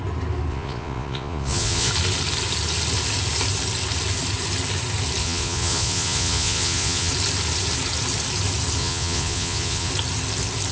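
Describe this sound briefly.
Chopped onions sizzling in hot oil in a large pot.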